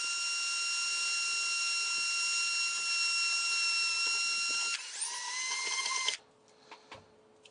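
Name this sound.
cordless drill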